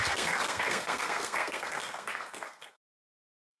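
Audience applauding, the clapping fading away and cutting off to dead silence about two and a half seconds in.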